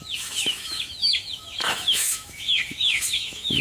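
Chicks peeping: a steady run of short, high chirps that fall in pitch, several a second, with a couple of brief scuffing noises about two seconds in.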